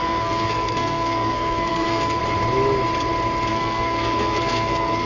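Steady hum of the International Space Station's ventilation fans and onboard equipment, with several fixed tones, overlaid by faint crinkling of foil food packets being handled.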